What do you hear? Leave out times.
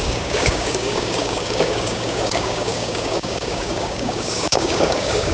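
Seaside ambience on a breakwater: wind on the microphone and sea water.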